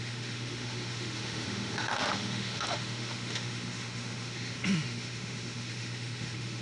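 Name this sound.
handling noise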